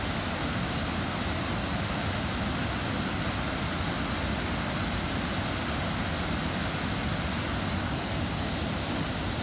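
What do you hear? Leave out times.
Steady, unbroken rush of falling and fast-flowing water at the Manavgat waterfall, a wide, low cascade spilling over a rock ledge into the river.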